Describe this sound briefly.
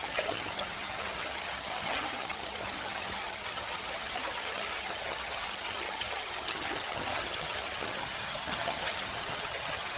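Steady rushing of river rapids, the Russell River fast water running quickly.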